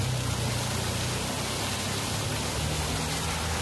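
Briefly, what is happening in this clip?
Waterfall rushing: a steady, even hiss of falling water close by.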